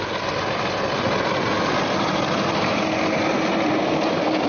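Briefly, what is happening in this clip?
Sonalika DI 750 tractor's diesel engine running steadily under load while its PTO-driven rotavator tills dry soil.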